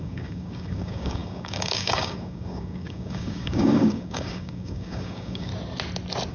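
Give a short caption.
Glossy slime being kneaded and pressed by hand, giving irregular sticky crackles, clicks and pops.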